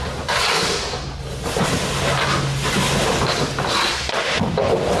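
Hockey goalie's skate blades scraping and carving on ice as he shuffles and drops across the crease, with scattered knocks of pads and stick.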